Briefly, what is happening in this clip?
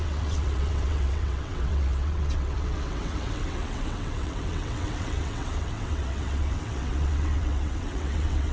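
Sport-fishing boat under way: a steady engine drone with the rushing wash of the wake behind the stern.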